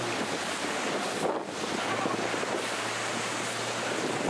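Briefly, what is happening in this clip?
Strong wind buffeting the microphone over rushing, splashing water at high speed on open water.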